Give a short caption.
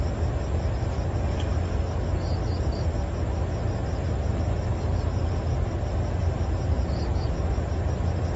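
Insects chirping in the grass: a fast, steady pulsing trill.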